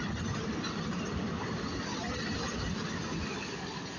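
Indian Railways passenger coaches passing at speed: a steady rush of wheel and rail noise, easing off near the end as the last coach goes by.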